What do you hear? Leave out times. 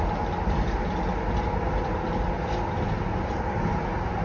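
Tyne and Wear Metro Class 994 Metrocar running along the line, heard from inside the car: a steady rumble of wheels on rail under a whine that fades away part way through.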